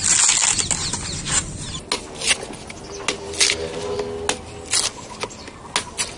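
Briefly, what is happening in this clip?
Machete chopping the husk of a tender green coconut.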